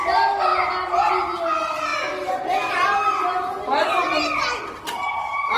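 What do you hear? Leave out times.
Many young children's voices at once, talking and calling out over one another without a break.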